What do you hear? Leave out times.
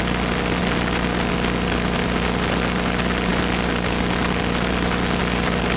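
Single-engine propeller airplane's engine and propeller droning steadily, heard from inside the cockpit, with a broad rushing noise over it.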